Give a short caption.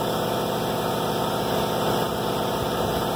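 Air compressor running steadily, feeding the spray gun's air hose.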